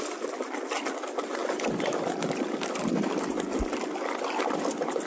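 Water sloshing and trickling, with many small irregular clicks and splashes.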